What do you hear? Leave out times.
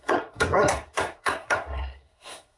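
Small hammer tapping wooden biscuits into their glued slots in the edge of an ash slab.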